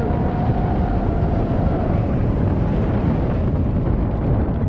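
Roller coaster train running at speed: a steady rush of wind over the ride-mounted camera's microphone, mixed with the rumble of the wheels on the steel track. A rider's held yell trails off in the first two seconds.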